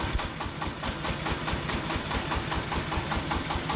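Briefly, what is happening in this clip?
Jiangdong single-cylinder diesel engine on a homemade tractor idling steadily, with an even, rapid chugging beat.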